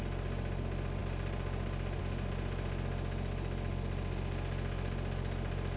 Sound from portable generator used to power lights for REAL WC soccer field.